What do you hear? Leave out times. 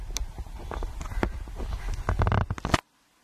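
Handling noise as a large steel padlock is moved about and set down on a plastic pinning tray: scattered clicks and knocks over low bumping.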